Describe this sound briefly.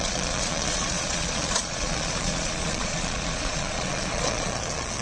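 Deutz-Fahr Agromaxx 4050E tractor engine running steadily under load while it drives a round straw baler, the baler's rollers and chains adding a continuous mechanical clatter over the engine hum.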